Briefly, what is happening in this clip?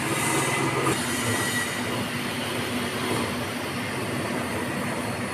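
Metal lathe running.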